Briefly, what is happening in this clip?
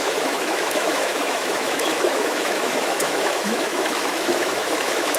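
Steady rushing of a flowing river stream, with a few faint clicks over it.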